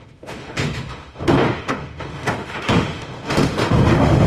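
Several knocks and thumps of crumpled light-aircraft wreckage being handled and shifted by hand, the torn metal panels knocking and rattling. The sharpest knock comes about three seconds in, and there is a denser run of knocks near the end.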